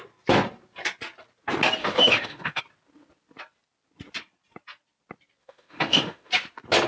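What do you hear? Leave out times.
Irregular knocks and clunks as the seat of an electric cargo tricycle is lifted and handled.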